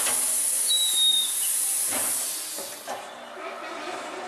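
Compressed air hissing loudly into a newly mounted car tire on a tire changer as it is inflated. The hiss starts abruptly, runs about three seconds, then dies down.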